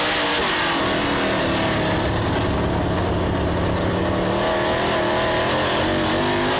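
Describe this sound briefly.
Dirt late model race car's V8 engine at racing speed, heard onboard: the engine note climbs.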